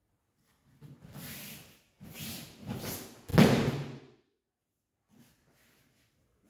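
A judoka is thrown and lands on the tatami mats in a breakfall, hitting them with one loud thud about three seconds in. Before it come a couple of seconds of shuffling feet and jackets on the mat as the throw is set up.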